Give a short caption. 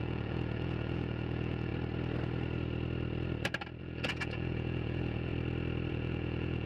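Suzuki GSX650F's inline-four engine idling steadily.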